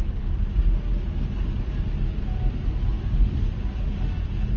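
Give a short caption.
Steady low rumble of a car driving through heavy rain, heard from inside the cabin: road and engine noise with a fainter hiss above it.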